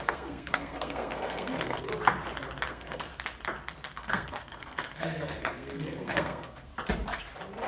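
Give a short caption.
Table tennis balls being hit and bouncing in a fast multiball drill.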